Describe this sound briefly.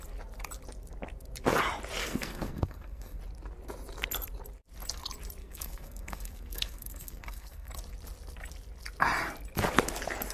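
A man eating bone-in chicken curry and rice with his hands: biting and chewing.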